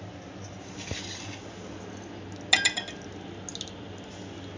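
Yogurt chutney being poured and scraped from a steel pan into a ceramic bowl: soft wet pouring sounds, a faint click about a second in, and one sharp metallic clink with a short ring a little past the middle.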